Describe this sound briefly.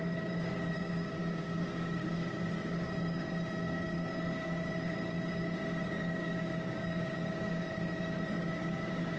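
Helicopter in flight heard from inside its cabin: a steady, loud engine and rotor drone with several constant high tones over it.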